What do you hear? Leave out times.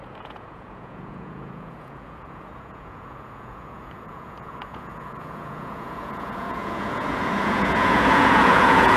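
ICE high-speed electric train passing through at speed.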